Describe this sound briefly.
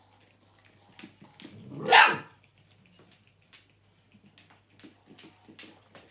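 Dog barking.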